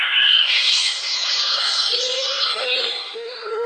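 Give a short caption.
Small songbirds twittering and chirping in bursts of quick, high notes.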